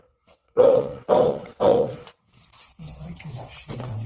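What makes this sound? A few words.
dog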